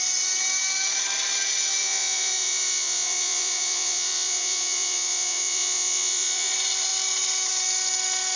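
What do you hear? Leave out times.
Shapeoko 2 CNC router's rotary-tool spindle whining steadily at high speed as its fine bit cuts into acrylic sheet.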